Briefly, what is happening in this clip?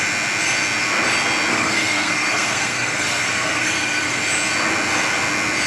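Induction hardening machine running through its heating cycle: a steady, even machine noise with a thin, steady high whine over it.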